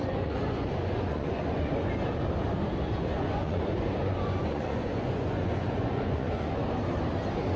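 Steady crowd hubbub of a busy convention exhibit hall: many overlapping voices and footsteps blurred into an even din, with no single voice standing out.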